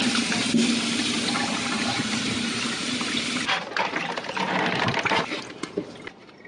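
Kitchen faucet's pull-down sprayer running steadily over raw chicken thighs in a stainless steel sink, with a single knock about half a second in. The water shuts off a little past halfway, leaving light taps and rustles of a foam meat tray being handled.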